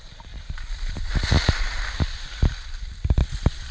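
Wind buffeting the microphone of a camera moving down a ski slope, over the hiss and scrape of edges sliding on packed snow, with irregular knocks from bumps in the run. The scraping hiss swells about one and a half seconds in.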